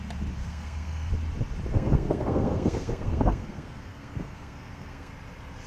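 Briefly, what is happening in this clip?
Vehicle engines running in the street, with indistinct voices in the distance and irregular rumbles and knocks on the phone's microphone.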